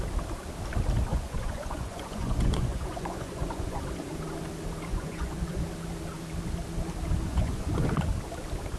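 Low wind and water rumble aboard a small sailing boat under way. A faint steady drone comes in about two and a half seconds in and fades near the end.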